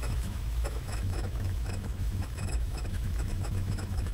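Glass dip pen nib scratching across notebook paper as a word is written: a faint, irregular run of small scratches and ticks.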